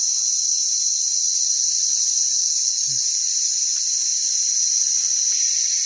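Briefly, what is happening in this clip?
Insects calling in a steady, high-pitched chorus that never lets up, with a few faint rustles of dry leaf litter.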